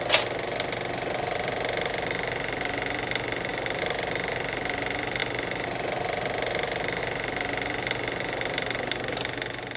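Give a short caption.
Steady mechanical clatter of a film projector running, with a fast even rattle and a constant whir.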